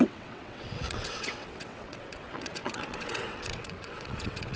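Scattered light clicks and ticks of hand tools and small hardware being handled at an outboard's powerhead, with two sharper knocks just at the start.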